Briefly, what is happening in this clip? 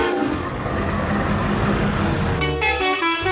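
Truck horns sounding.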